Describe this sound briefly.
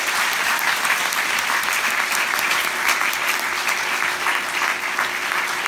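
Audience applause.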